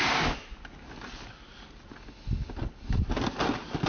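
Items being rummaged through in a plastic storage tote: a loud rustle at the start as plastic bags are handled, then a few light knocks and clicks of objects being moved near the end.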